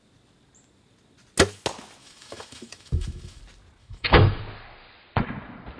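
Mathews VXR compound bow shot: one sharp crack as the string is released, then, a few seconds later, loud thumps and rustling of the hit whitetail buck crashing off through dry leaves.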